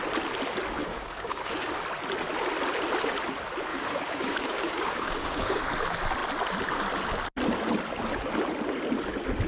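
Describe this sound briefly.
Fast, rippling river current rushing steadily, close to the microphone.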